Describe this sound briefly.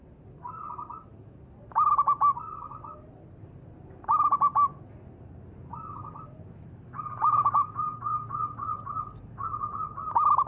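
Zebra dove (perkutut) cooing.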